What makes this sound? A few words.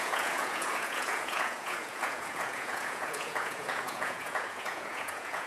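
applause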